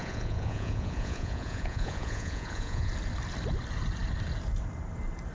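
Wind rumbling on the microphone, with light handling knocks and a faint steady high hiss.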